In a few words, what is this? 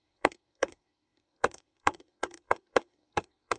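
taps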